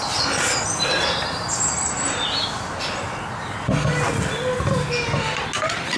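Small birds chirping. A few sharp clicks and knocks come in the second half, and the sound cuts off suddenly at the end.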